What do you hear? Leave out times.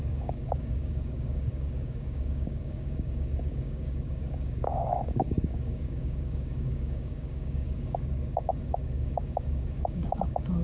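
Steady low rumble of a large multirotor agricultural spraying drone hovering over a rice paddy some distance off.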